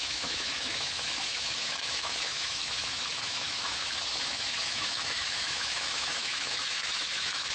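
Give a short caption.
Whole tilapia frying in hot oil in a wok, a steady sizzle. A metal spatula now and then scrapes and taps against the pan as the fish are turned.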